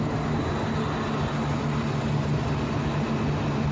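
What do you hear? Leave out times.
Electric multiple-unit trains at a station platform, with a steady electric hum throughout.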